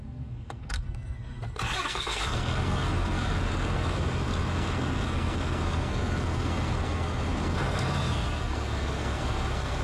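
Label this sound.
diesel engine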